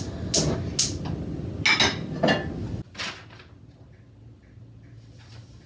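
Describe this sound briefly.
Kitchen clatter.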